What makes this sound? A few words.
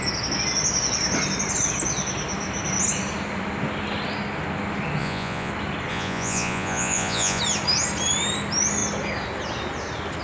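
animal calls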